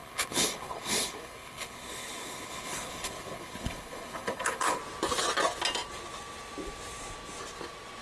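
Handling noise of a sheet-metal shield cover being picked up and fitted over a multimeter's circuit board: a couple of soft rustles, then a sharp metallic clatter about five seconds in, followed by several lighter clicks. A faint steady high tone runs underneath.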